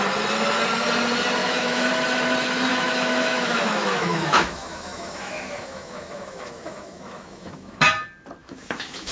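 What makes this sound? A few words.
machine motor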